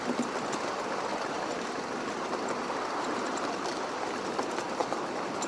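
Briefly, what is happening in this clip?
A coal-fired 7¼-inch gauge live-steam model of a Kerr Stuart Wren saddle-tank locomotive running along its track. It makes a steady running noise with scattered small clicks from the wheels on the rails.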